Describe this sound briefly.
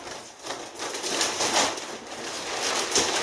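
Plastic wrapping of a roll of loft insulation crinkling and rustling in uneven surges as it is pulled open and stripped off the roll.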